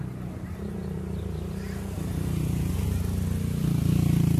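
Motorcycle engine running as it approaches and passes close by, growing louder to its loudest about four seconds in.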